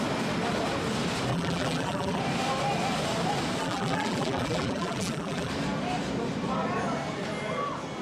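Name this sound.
roller coaster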